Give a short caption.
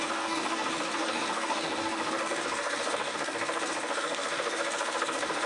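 Wilesco D28 toy steam engine running fast and steadily on live steam, a rapid even clatter with steam hiss.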